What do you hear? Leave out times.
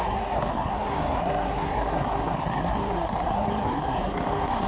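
Go-kart engine running hard, heard from on board the kart, its pitch rising and falling as the kart accelerates out of corners and slows into them.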